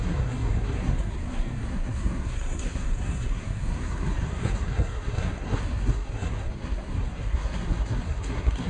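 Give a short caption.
Freight cars of a mixed manifest train (gondolas, flatcars, covered hoppers) rolling past at close range: a steady low rumble of steel wheels on rail.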